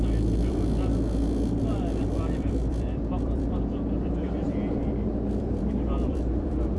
Poznan, Winogrady district, PST route - tram line 16
traveling on the fast tram route towards Piatkowo district (big residential district in north of Poznan). the tram car is an old model from the 80s. most of its parts rattle, vibrate, grind and whine during the ride. tram is full of passengers. conversations, phone calls, sighs due to crowd.
Poznan, Poland